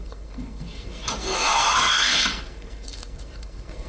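Restored Stanley Bailey No. 5 hand plane taking one stroke along a piece of scrap wood, a swishing shave of just over a second that starts about a second in, with a few faint taps before it. The blade is set evenly and cutting shavings as it should.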